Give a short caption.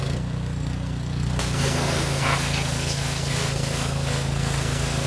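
Gas-engine pressure washer running steadily while its high-pressure spray hisses against a metal truck transmission case.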